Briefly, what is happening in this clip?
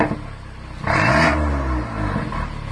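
Mercedes-Benz A250 Sport's turbocharged four-cylinder engine through an ARMYTRIX valve-controlled exhaust, first idling steadily.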